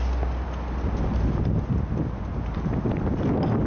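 Wind buffeting the camcorder's microphone: a steady low rumble that turns gusty and choppy about one and a half seconds in.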